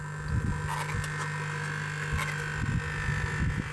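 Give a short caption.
Doradid (thorny) catfish stridulating with its pectoral fin spines.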